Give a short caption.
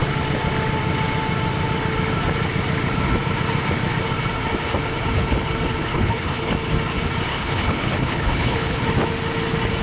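Diesel-electric locomotive running under full traction: a steady drone and whine from the engine and traction motors over the rumble of wheels on rail.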